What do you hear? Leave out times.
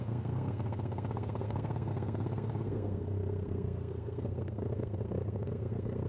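Motorcycle engine running steadily at cruising speed over a constant rushing noise.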